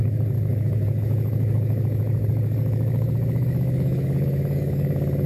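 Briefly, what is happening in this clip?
Dirt-track race car's engine heard from on board, running loud, its pitch rising and falling with the throttle.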